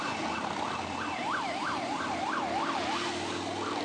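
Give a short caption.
Harley-Davidson V-twin motorcycles riding past at low speed, engines running steadily one after another.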